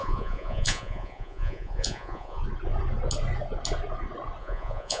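Computer mouse clicking: about eight sharp, short clicks at irregular intervals, over faint steady background noise.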